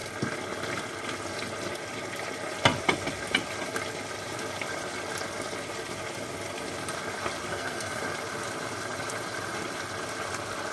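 Chicken strips and vegetables simmering in sauce in a pan, a steady bubbling sizzle, with a few light knocks about three seconds in.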